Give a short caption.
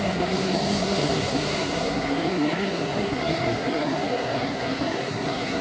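Tobu electric commuter train running past at close range, its wheels and motors making a steady rumble on the rails.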